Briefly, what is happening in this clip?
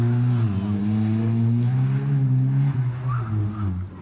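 Opel Corsa rally car driven flat out through tight tarmac corners: the engine revs rise and fall, and the tyres squeal through the turns.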